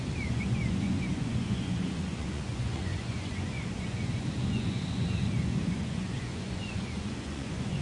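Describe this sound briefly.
Outdoor ambience of small birds giving many short, quick chirps over a steady low rumble.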